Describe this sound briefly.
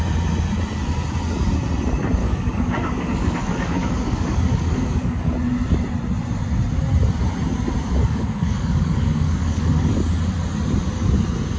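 Diesel engine of a Hyundai R230L crawler excavator running steadily with a low rumble.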